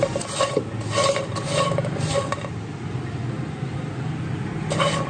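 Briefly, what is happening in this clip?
Silicone spatula stirring and scraping bread cubes around a nonstick kadhai as they fry in a little oil.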